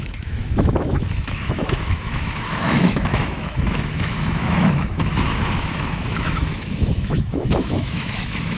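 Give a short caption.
Inline skate wheels rolling over rough asphalt: a steady gritty roar, with wind buffeting the action-camera microphone and scattered short knocks.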